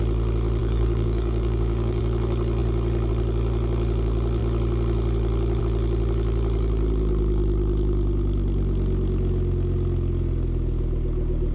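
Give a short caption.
Ford Focus RS Mk2's turbocharged 2.5-litre five-cylinder idling through a decatted Milltek stainless exhaust after a cold start.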